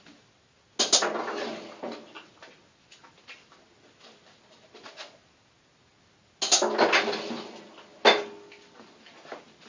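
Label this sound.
metal station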